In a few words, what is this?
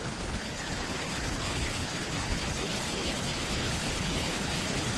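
river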